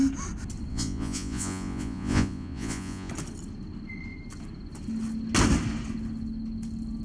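Clattering knocks of junk being tossed onto a burning pile, with one loud crash about five and a half seconds in. A low steady drone comes in shortly before the crash.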